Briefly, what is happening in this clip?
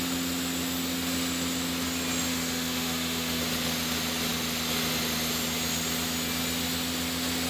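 A de Havilland Canada DHC-6 Twin Otter's two PT6A turboprop engines and propellers droning steadily, heard from the cockpit, with a faint high turbine whine.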